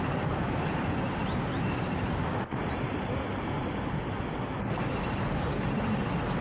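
Steady outdoor background noise with a few faint bird chirps, and one sharp click just under two and a half seconds in.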